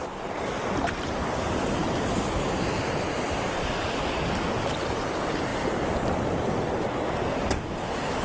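Ocean surf breaking and washing in the shallows, a steady rushing of water heard close at water level.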